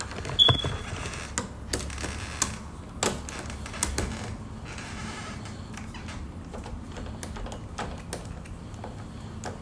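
A hand screwdriver turning a screw into a door lock's mounting plate: irregular small clicks and scrapes as the screw is worked in, with a short high squeak about half a second in.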